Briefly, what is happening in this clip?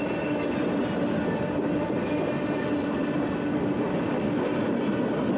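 Cars of a mixed freight train (covered hoppers, boxcars, tank cars) rolling past close by: a steady, loud rolling noise of steel wheels on the rails, with a few faint steady high tones over it.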